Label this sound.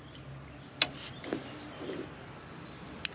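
outdoor ambience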